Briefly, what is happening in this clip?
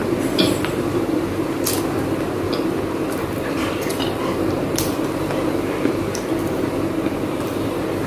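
Crunching and chewing of bits of small baked clay pots.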